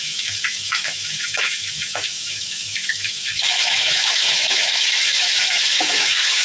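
Hot oil sizzling in a steel wok, with a few sharp taps as an egg is cracked, then a louder sizzle from a little past halfway as the raw egg drops into the oil.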